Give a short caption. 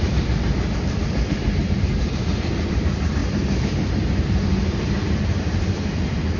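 Freight train cars rolling past at close range: a steady, loud rumble of steel wheels on the rails that runs without a break.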